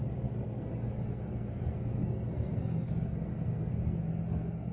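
A road vehicle's engine and tyre noise while driving at a steady speed, heard from inside the vehicle: a constant low drone.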